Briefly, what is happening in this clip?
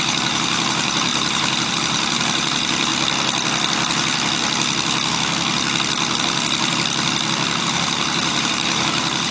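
Zlin Z-526 F's Walter M137A inverted six-cylinder air-cooled engine running steadily on the ground with the propeller turning, during the engine check before take-off.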